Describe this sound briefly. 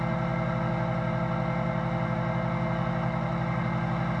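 Restored 1940s Delta shaper running with a power feeder driving boards past the cutter: a loud, steady machine hum with no breaks.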